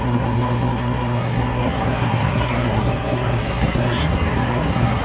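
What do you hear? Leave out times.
Aquarium pump humming steadily, a constant machine drone with a hiss over it.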